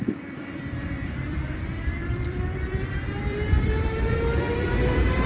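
Amtrak Siemens ACS-64 electric locomotive drawing near, its traction motor whine rising steadily in pitch as it gathers speed. Beneath it is a rumble that grows louder toward the end.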